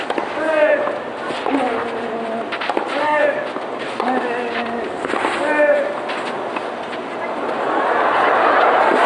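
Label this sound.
tennis rally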